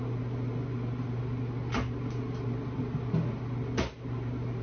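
A steady low machine hum, like a fan or air handler, with two sharp knocks about two seconds apart, the second louder.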